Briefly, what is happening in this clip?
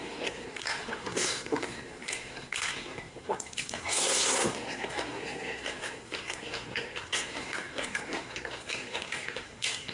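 Close-miked eating: noodles slurped in three loud noisy bursts, with chewing and many small wet mouth clicks in between.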